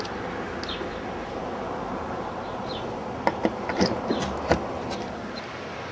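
A white mains plug pushed onto a slot machine's three-pin power inlet: a quick cluster of sharp clicks and knocks about halfway through. Under it a steady hiss, with faint high chirps every second or two.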